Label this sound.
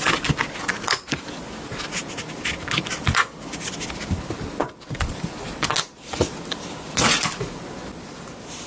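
chocolate mould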